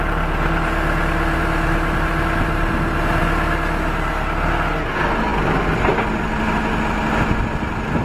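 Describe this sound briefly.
Diesel engine of a 1999 SkyTrak 10054 telehandler running steadily.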